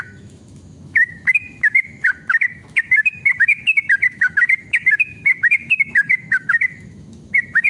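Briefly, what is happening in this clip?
Yellow-vented bulbul (trucukan) singing long runs of rapid, bubbly chattering notes.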